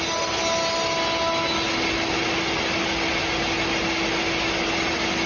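Spindle of a Masterwood Project 365 five-axis CNC machining centre running and routing into a wooden beam: a steady whine over a constant rushing noise. A second, higher whine joins for about a second and a half near the start.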